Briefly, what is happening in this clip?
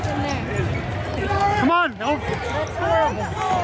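Basketball play on a hardwood gym court: a ball bouncing, short high squeaks of sneakers, and spectators talking and calling out.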